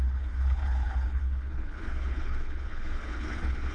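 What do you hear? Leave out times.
2001 Cadillac Seville's Northstar V8 revving up and easing off through an autocross course of cones, over a heavy low rumble of wind on an outside-mounted microphone.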